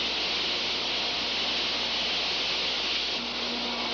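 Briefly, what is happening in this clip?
Steady loud hiss of a spray hose washing down the ground, with a faint low hum coming and going beneath it.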